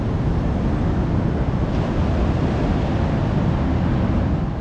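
Atlantic surf rushing on the beach, with wind buffeting the microphone: a loud, steady rushing noise.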